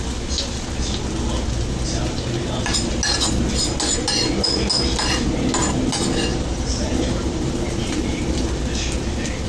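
Ground pork, potato and egg batter frying in hot oil in a nonstick pan, a steady sizzle as it is spooned in. A metal spoon clinks and scrapes against the bowl and pan in a run of sharp taps between about two and a half and six and a half seconds in.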